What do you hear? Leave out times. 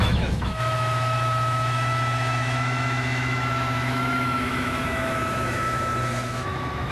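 M2 Bradley fighting vehicle's diesel engine running under way with a steady high whine from its drivetrain, the pitch shifting a few times.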